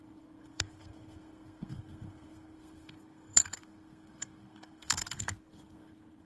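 Small metallic clicks and taps from the stainless-steel case of a 1948 Breitling chronograph being handled and turned over in gloved fingers: a sharp click about three and a half seconds in and a quick rattle of clicks a little later.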